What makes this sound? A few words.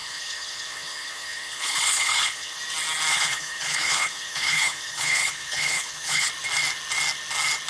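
rotary tool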